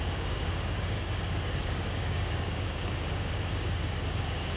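1999 Dodge Ram 2500's 360 (5.9-litre) V8 idling steadily, warmed up, heard close up from under the open hood. A light click comes near the end.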